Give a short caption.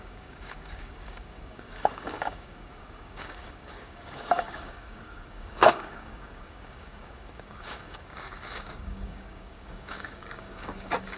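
A few scattered sharp clicks and knocks over faint background noise.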